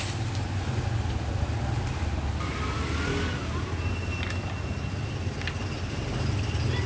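Steady low rumble of street traffic, with a few light clicks and knocks.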